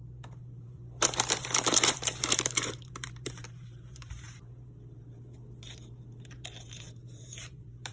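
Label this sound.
packaging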